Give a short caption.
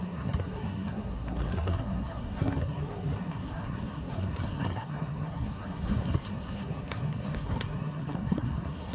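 City bus in motion heard from inside the cabin.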